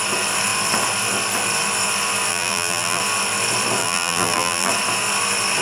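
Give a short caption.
Shimano Beast Master 9000 electric fishing reel's motor running steadily, winding line onto the spool.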